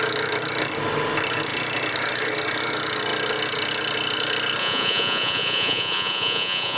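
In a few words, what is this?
wood lathe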